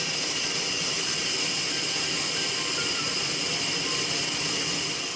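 Instant Pot pressure cooker venting steam through its pressure-release valve during a quick release: a loud, steady hiss that tails off near the end as the pressure runs down.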